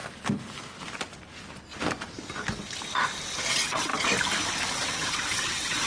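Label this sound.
kitchen tap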